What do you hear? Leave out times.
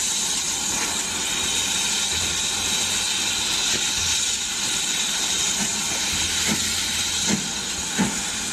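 BR Standard Class 4 steam locomotive 76079 hissing steadily as it stands and moves about with its coaches.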